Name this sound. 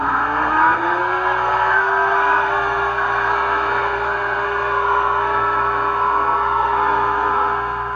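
aircraft engine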